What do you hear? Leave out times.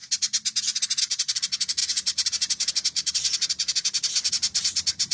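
Village indigobird singing in dense, rapid chattering runs of sharp, high notes.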